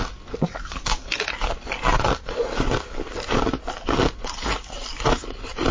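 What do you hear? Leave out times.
Hard-frozen coloured ice being bitten and chewed: a dense, continuous run of crunches.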